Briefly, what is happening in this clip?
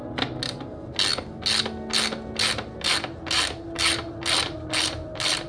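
Ratchet wrench on a bottom bracket tool, turning a threaded bottom bracket cup into a carbon road bike frame.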